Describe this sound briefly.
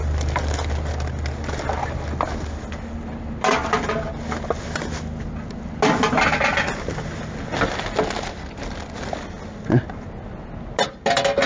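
Empty glass bottles and aluminium cans clinking and clattering in irregular knocks as they are handled and dropped among a pile of recycling, with plastic bags rustling in between.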